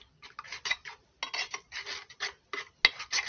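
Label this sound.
spoon stirring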